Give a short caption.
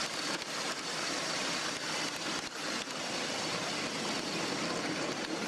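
Live-steam ridable-scale Shay locomotive running along the track: a steady mix of wheels on rail and running gear, with many small clicks.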